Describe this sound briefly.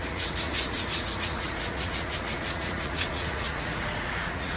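Sanding on a yacht's hull, in two stretches.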